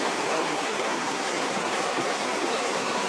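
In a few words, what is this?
river rapids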